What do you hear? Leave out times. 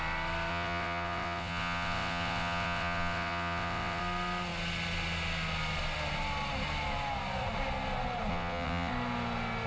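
Engine of a race vehicle heard onboard at speed on a racetrack.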